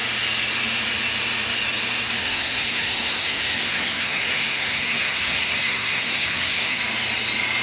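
Instyler rotating hot iron running as a section of hair is drawn through its spinning barrel and brush: a steady whir and hiss that cuts off suddenly at the end.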